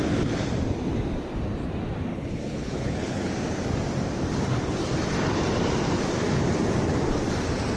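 Ocean surf washing up and back on a sandy beach, a steady rushing, with wind noise on the microphone.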